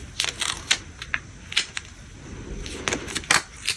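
Light, irregular clicks and ticks of paper stickers being handled and pressed down by fingertips on a planner page, with two sharper taps near the end.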